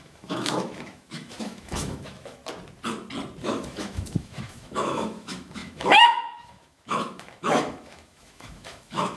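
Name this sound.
dog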